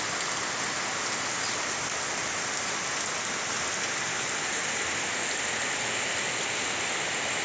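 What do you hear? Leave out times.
Rain falling steadily, an even hiss of drops that does not change in strength.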